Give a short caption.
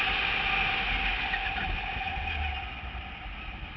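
Onboard sound of an electric race car's AC Propulsion motor.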